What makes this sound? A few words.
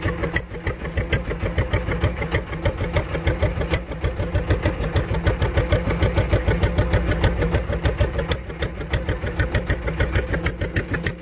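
boat engine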